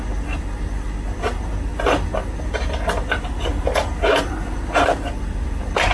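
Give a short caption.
Small clicks and knocks of a screwdriver and plastic parts as a chainsaw's top cover is worked loose and lifted off, over a low steady hum.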